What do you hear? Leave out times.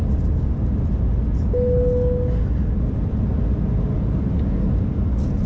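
Steady cabin noise inside an Airbus A320 descending on approach, the rumble of the engines and airflow heard from a window seat beside the wing engine.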